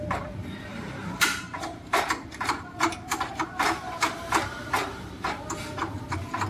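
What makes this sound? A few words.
knocking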